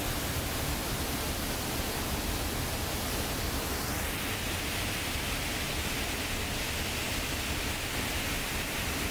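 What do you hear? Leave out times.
Waterfall: a loud, steady rush of water falling over rock into a plunge pool.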